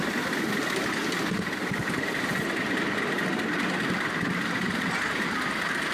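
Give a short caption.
Miniature ride-on live-steam locomotive and its riding car running along garden track: a steady running noise with irregular clicks from the wheels on the rails.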